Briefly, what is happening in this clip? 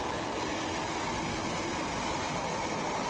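Intermodal freight train of container and tank-container wagons passing at speed.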